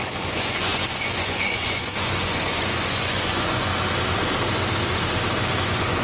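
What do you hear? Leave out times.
Last-making belt sanding machine running steadily while a wooden shoe last is pressed against its coarse 24-grit, 3-inch-wide belt.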